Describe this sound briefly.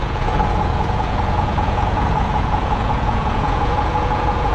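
Forklift engine running steadily while the forklift holds and raises a suspended truck-mounted crane.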